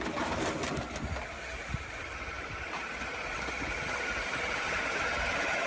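Motorbike clattering as it tips over and slides down concrete steps, then its engine running steadily, slowly getting louder.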